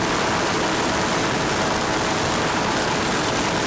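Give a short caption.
Powered parachute's engine and pusher propeller running steadily in flight, heard loud from the pilot's seat: an even, unbroken engine drone with steady tones under a dense rushing noise.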